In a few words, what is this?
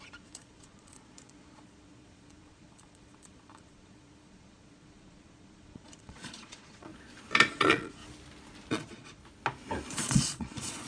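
control plate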